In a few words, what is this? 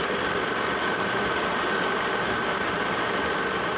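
typewriter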